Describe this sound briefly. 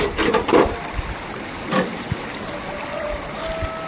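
Several short bursts of clay bricks clinking and a metal wheelbarrow loaded with bricks rattling as it is handled and moved over concrete.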